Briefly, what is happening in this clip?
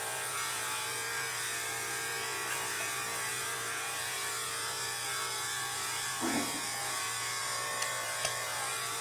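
Corded electric dog clipper with an attachment comb guard, buzzing steadily as it cuts through a Shih Tzu's coat, with a few brief clicks.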